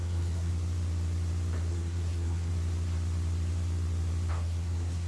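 Steady low electrical hum with constant hiss from an old home-video recording, with two faint short soft sounds about one and a half and four and a half seconds in.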